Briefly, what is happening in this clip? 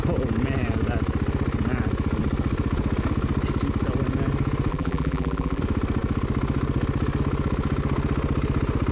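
Kawasaki KX450F's single-cylinder four-stroke engine running while the bike is ridden, heard close up from on board. It runs fairly steadily.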